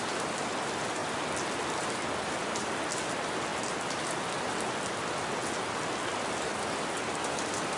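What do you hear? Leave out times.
Steady rain falling, with scattered sharp ticks of individual drops striking a surface.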